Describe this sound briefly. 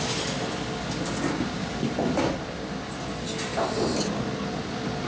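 Bowling alley sounds.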